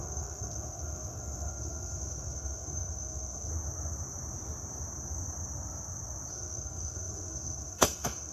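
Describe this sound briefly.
Compound bow shots in a quiet yard.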